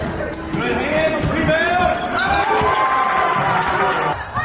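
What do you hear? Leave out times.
A basketball bouncing on a hardwood gym floor during play, under a steady stream of indistinct voices from players and spectators, all carrying the echo of a large gym.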